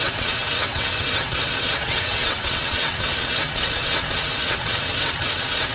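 Daewoo Gentra 1.5-litre B15D2 engine being turned over by its starter motor for a compression test on the third cylinder. A steady cranking churn with an even, rhythmic pulse as the gauge builds to about 14 kg/cm².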